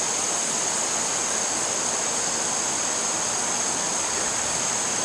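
Steady chorus of insects in the trees: one unbroken high-pitched drone that does not change.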